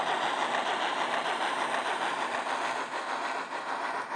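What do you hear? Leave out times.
Model B&O 0-10-0 steam locomotive with a TCS WOW Sound decoder playing its steam running sounds through the on-board speaker: a steady hissing chuff.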